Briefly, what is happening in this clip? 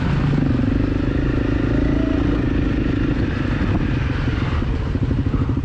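Dirt bike's single-cylinder engine running steadily at moderate revs over a rough trail, its pitch drifting up and down with the throttle.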